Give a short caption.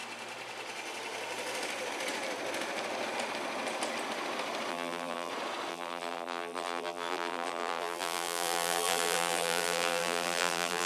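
Ridable miniature railway train rolling along the track.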